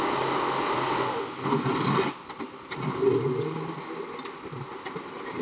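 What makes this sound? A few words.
tractor engine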